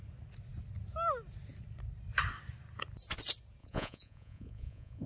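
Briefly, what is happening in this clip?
Young macaques giving a series of short, high-pitched squeals.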